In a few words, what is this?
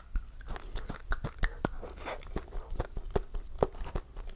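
eating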